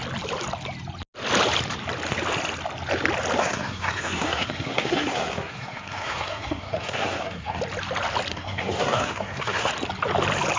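Water sloshing and splashing around a person's legs as he wades step by step through shallow river water, with a brief dropout about a second in.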